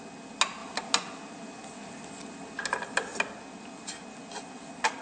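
Small sharp clicks and metal-and-plastic taps from the cutting plotter's tool carriage as the blade holder is swapped for a pen adapter, with a quick run of clicks about two and a half seconds in and single taps before and after.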